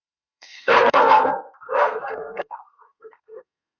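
Dogs barking: two loud barks about a second apart, then a few short, fainter ones.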